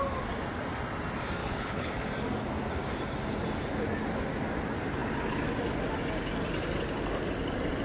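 Steady road traffic noise, with large buses driving past.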